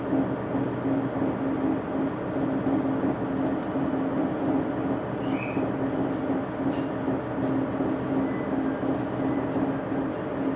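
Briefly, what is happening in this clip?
KiHa 110 series diesel railcar's DMF14HZ diesel engine idling while the car stands still, a steady low hum heard inside the passenger cabin, with a couple of faint clicks.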